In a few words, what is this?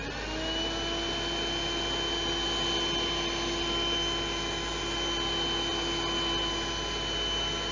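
hand vacuum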